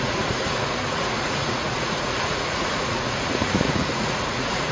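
Steady rush of wind and lake water from the deck of a moving steamship, with wind buffeting the microphone.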